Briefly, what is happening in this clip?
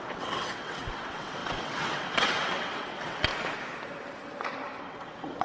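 Ice hockey drill on a rink: skate blades scraping and carving on the ice, with sticks clicking against the puck.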